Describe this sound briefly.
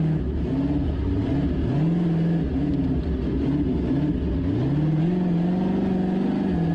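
Ultra4 off-road race car's engine heard from inside the cockpit, revving up and down as the throttle is worked at low speed on a rough trail, with a few brief lifts off the throttle.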